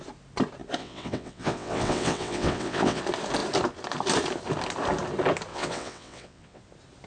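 A cardboard plastic-model kit box being opened and its contents, packed in a clear plastic bag, pulled out and set down. The bag crinkles and rustles, with cardboard scraping and light knocks, then dies away about six and a half seconds in.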